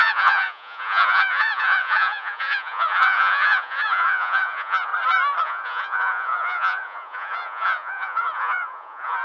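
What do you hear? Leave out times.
A flock of geese honking continuously, many calls overlapping into a dense clamour with hardly a pause.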